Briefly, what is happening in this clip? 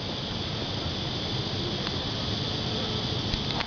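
Steady high-pitched insect drone, with a few faint light clicks.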